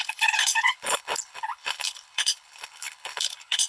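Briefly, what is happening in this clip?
Eggs being cracked against the rim of a Thermomix mixing bowl.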